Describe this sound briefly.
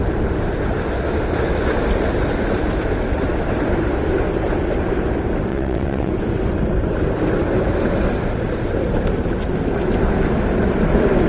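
Wind buffeting the microphone over the steady rush of water along the hull of a sailboat under way downwind.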